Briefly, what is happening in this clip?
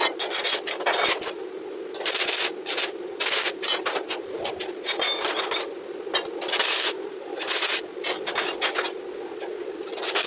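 Stick arc welding.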